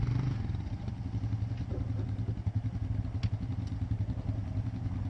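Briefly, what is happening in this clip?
Off-road vehicle engine idling steadily close by, with an even, fast pulsing beat.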